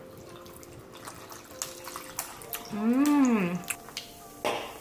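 Cutlery clicking lightly on a plate while eating, with a closed-mouth hummed "mmm" about three seconds in that rises and falls in pitch. A sharp clink of fork on plate near the end is the loudest sound.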